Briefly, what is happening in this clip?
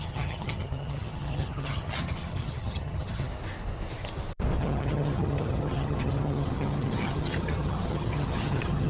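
Rustling and bumping of clothing against a body-worn camera's microphone during a climb, over an uneven low rumble with scattered knocks.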